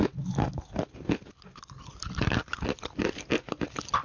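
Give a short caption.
Close-miked biting, crunching and chewing of a crumbly white chalk block: dense, irregular dry crackles that keep on without a pause.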